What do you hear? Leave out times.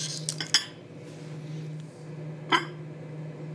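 Steel plates clinking and scraping on a steel anvil as they are shifted and laid on each other: a few sharp single taps.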